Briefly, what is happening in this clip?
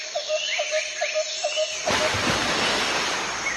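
Several birds singing together in a dawn chorus.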